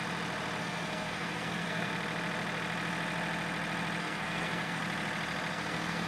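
Kioti compact tractor's diesel engine running at a steady speed, loud and unchanging in pitch, then cutting off abruptly at the end.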